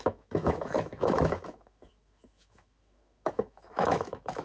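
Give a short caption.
Ceramic mugs being set one by one back into a cardboard gift box: repeated knocks and thunks of mug against cardboard, with cardboard scraping, coming in short clusters separated by brief pauses.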